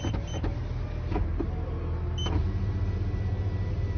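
Front passenger power window of a Toyota Sienna minivan, its electric motor running steadily as the glass travels, heard from inside the cabin over a low steady hum. A few short high beeps sound in the first second and again near the middle.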